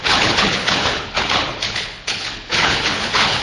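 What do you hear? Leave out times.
Brown paper bags played as percussion by four players: a dense crackling rustle of crumpled and shaken paper, rising and falling in rhythmic swells.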